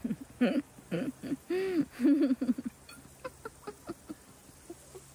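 Someone drinking from a plastic bottle in long swigs: a quick run of about eight pitched, hoot-like glugs in the first three seconds, then a few faint clicks.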